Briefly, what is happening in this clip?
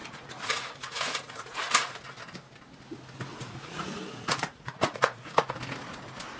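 Electrical cable being handled and pressed along the top of a wall: scattered clicks, taps and rustles.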